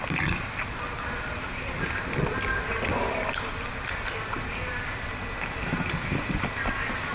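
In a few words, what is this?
spoon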